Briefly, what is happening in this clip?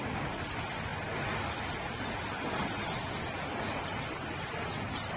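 Steady rushing of a river in flood, its fast water churning and eddying.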